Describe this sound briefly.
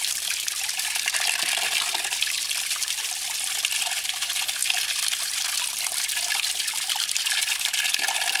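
Water pouring onto fish and hands in a metal pot as the fish are rubbed and rinsed: a steady splashing.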